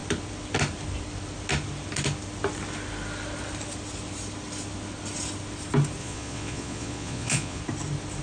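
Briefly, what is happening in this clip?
Scattered light clicks and knocks from handling a frame loom while weaving a row: the shed stick, comb and weaving needle tapping against the wooden frame and warp. The taps come irregularly, about a dozen.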